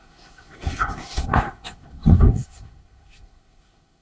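Large paper poster being unfolded and shaken open, rustling and crackling in a few short bursts in the middle.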